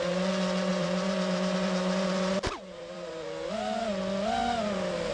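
FPV quadcopter's brushless motors and propellers whining steadily, heard from the drone itself. About halfway there is a sudden click, the pitch drops away and the sound goes quieter as the throttle is cut; then the motor whine comes back, rising and falling in pitch as the throttle is worked.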